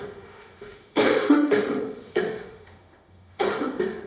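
Coughing: a run of about four coughs, a little over a second apart, the second one the loudest.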